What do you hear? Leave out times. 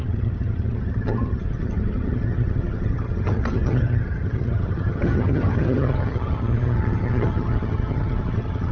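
Yamaha Ténéré 700's parallel-twin engine running steadily.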